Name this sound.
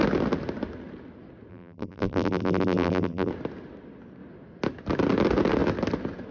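fireworks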